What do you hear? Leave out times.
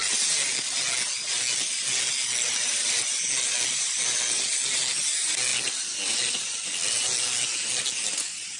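Electric chipping hammer hammering at a steady rapid rattle as it chisels old ceramic wall tiles off concrete, the tiles cracking away in pieces.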